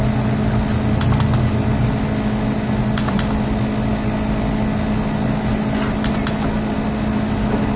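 A few short clusters of computer mouse clicks, some in quick pairs like double-clicks, over a steady low electrical hum.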